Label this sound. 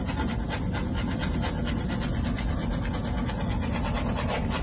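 gas torch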